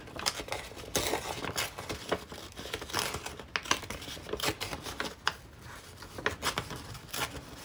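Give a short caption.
Paper and card being handled on a wooden tabletop: rustling and sliding sheets.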